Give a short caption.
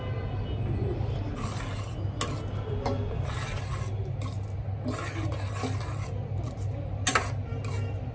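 A metal spoon scraping and stirring thick gravy in a stainless steel pot, with scattered clinks against the pot, over a steady low hum.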